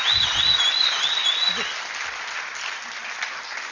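Audience applauding and cheering, with a high warbling call over the clapping for about the first two seconds; the applause then tapers off.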